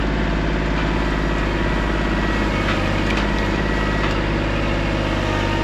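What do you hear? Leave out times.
Compact tractor's diesel engine running steadily as the tractor drives with a log on its front-loader forks.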